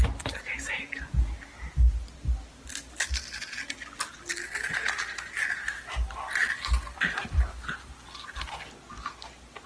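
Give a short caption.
Close-up crunching and chewing of small animal-shaped cookies, with many short crisp crackles, under faint whispering.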